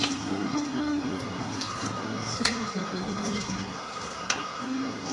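A person humming a slow tune of held notes that step up and down, with a few light clicks.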